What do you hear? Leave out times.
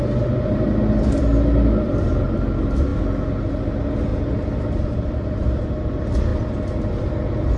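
Mercedes-Benz Citaro O530 city bus on the move, heard as a steady low rumble of engine and road noise with faint drifting tones and frequent small rattles.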